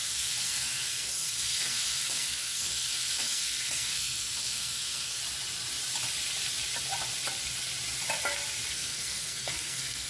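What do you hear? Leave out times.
Boiled potato pieces frying in hot oil in a metal kadai.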